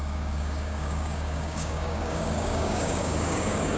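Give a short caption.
Heavy diesel vehicles on a steep road.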